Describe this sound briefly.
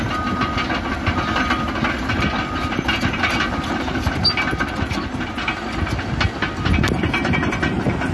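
Caterpillar D6 bulldozer's diesel engine running with its steel tracks clattering as it reverses.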